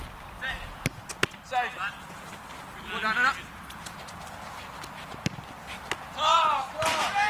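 Sharp thuds of a football being struck and handled, three in all, among short shouts.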